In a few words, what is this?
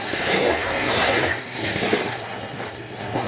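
ocean waves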